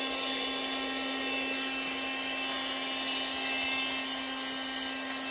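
Small battery-powered mattress-inflator air pump running at a steady pitch, with a fan whine over rushing air. It is drawing air in through a rifle's breech and barrel by a tube to cool the barrel.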